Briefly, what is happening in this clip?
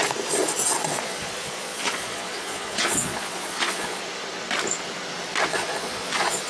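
Footsteps going down concrete stairs.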